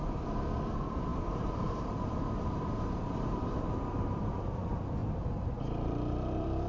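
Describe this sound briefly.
Single-cylinder engine of a TVS Apache 200 motorcycle running while being ridden, its pitch rising and falling with the throttle.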